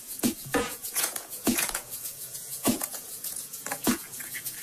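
Small toy nesting egg being handled and opened in the fingers: a few sharp clicks and taps, irregularly spaced, as its halves knock and come apart.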